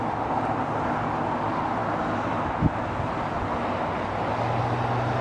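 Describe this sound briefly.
Steady distant roar of airport engines and traffic.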